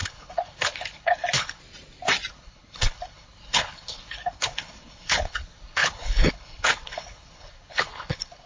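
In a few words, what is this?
hoe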